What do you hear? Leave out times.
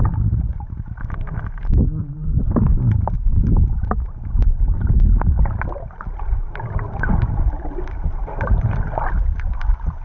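Muffled, uneven sloshing and gurgling of water heard through an underwater camera's waterproof housing as it moves through the water, with a faint high steady whine above it.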